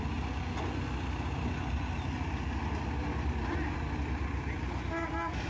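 Heavy diesel engines of a Caterpillar tracked excavator and a small dump truck running steadily as the excavator loads the truck. About four and a half seconds in, a vehicle horn toots once, briefly.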